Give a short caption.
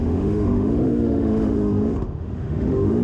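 Dirt bike engine heard close up, revving up and down as the rider works the throttle.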